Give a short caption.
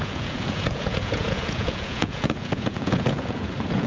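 Fireworks display: a continuous barrage of shells bursting, many sharp bangs overlapping with a deep rumble.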